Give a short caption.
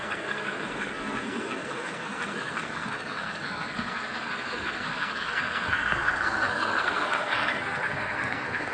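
N-scale model trains running on the layout's track.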